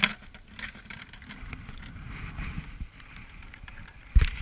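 Light handling noise and scattered small clicks from fishing gear. Near the end comes about a second of loud rumbling buffeting on the microphone with sharp clicks, as a sabiki rig is cast with a spinning rod.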